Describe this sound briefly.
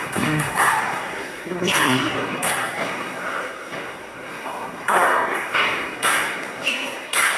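Table tennis rally in doubles.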